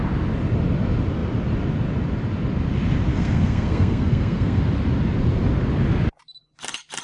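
Ocean surf breaking on a sandy beach, with wind buffeting the microphone, a steady rush. It cuts off suddenly near the end, followed by two brief swishes.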